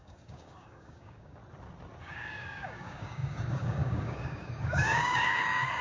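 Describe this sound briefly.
Riders on a roller coaster screaming and whooping over the train's low rumble.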